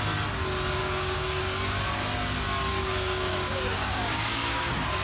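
Car engine held at high revs during a tyre burnout, running steadily with no let-up while the rear wheels spin.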